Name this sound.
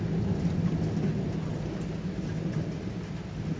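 thunder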